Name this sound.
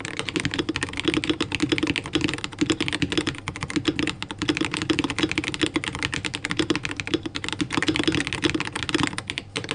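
mechanical keyboard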